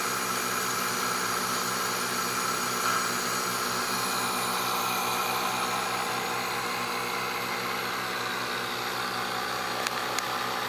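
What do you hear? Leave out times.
Steady mechanical hum of a homemade downdraft wood gasifier's motor-driven blower, running evenly while it feeds woodgas to a stove burner.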